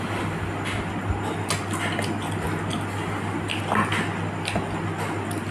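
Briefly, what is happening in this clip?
Panipuri being eaten: wet, squishy chewing of the crisp shells and spiced water.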